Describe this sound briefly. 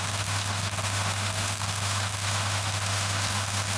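Spaghetti with spinach, pumpkin and pine nuts sizzling in a frying pan as it is stirred, over a steady low hum.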